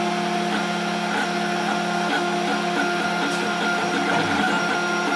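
Snapmaker 2.0 3D printer printing the last of a job, running steadily with its motors and fans making a hum of several held tones over a soft hiss.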